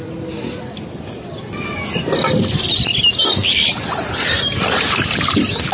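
Water splashing and sloshing around a person's legs as he wades through shallow water, a run of irregular splashes starting about one and a half seconds in.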